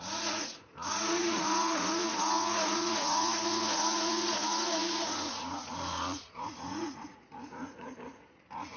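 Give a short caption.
A small two-stroke string trimmer (weed eater) running while cutting grass, its high engine note rising and falling as the throttle is worked.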